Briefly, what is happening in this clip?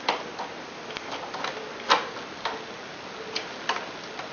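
A small screwdriver driving the fixing screw back into an Epson printer's plastic casing, making irregular light clicks and ticks.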